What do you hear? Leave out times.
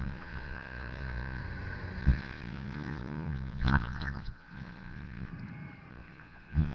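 Outboard motor of a small center-console boat running as the boat pulls away, heard from water level, with water slapping and splashing against the camera a few times.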